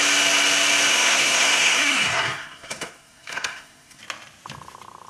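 Duronic personal blender's motor running steadily with a high whine, blending a protein shake, then spinning down and stopping a little over two seconds in. A few light clicks and knocks follow as the blending bottle is lifted off the base.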